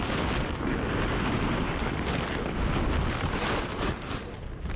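Loud rustling and crumpling of the nylon fabric of a deflated inflatable being bundled up and carried against the microphone, easing off a little near the end.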